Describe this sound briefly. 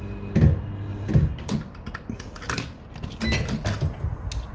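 Bell-Fruit Firecracker fruit machine being played: its electromechanical reels spin and clunk to a stop, with many sharp clicks of the mechanism and buttons over a steady low hum. A few short beeps come from the machine.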